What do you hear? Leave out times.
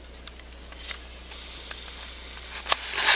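Steady low hum with scattered faint clicks and scratches.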